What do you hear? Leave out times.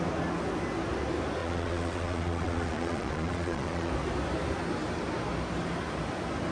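Steady background din with a low hum that swells and fades a couple of times, and faint voices mixed in.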